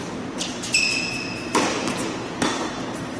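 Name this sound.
tennis ball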